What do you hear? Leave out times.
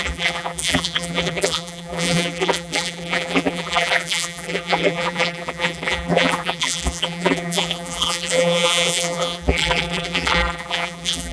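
Close-miked eating sounds of saucy instant noodles and cheesy pizza: wet chewing and biting with many short, sharp mouth clicks.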